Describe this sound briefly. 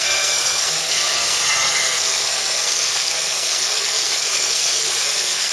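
Fountain water falling steadily from a raised bowl and basin rim into its pool, a continuous splashing rush.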